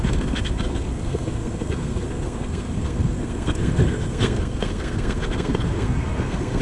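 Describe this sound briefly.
Steady wind rush and tyre hum from an electric bike riding at about 25 km/h on a paved bike lane, with a faint whine that drifts slowly in pitch and a few light knocks from bumps.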